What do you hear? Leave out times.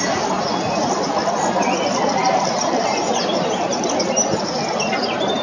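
Outdoor ambience: small songbirds chirping now and then over a steady high chirring of insects.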